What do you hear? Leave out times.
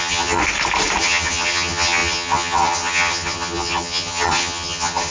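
Battered corned beef fritters frying in hot oil in a pan: steady sizzling with frequent crackles of spitting fat. Now and then a slotted spatula knocks against the pan as the fritters are turned over.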